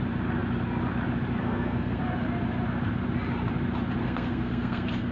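Small 5 V DC motor taken from a CD drive, running steadily and belt-driving a metal pulley and a small generator, giving a constant whirring hum. A couple of short clicks come near the end as the wiring is handled.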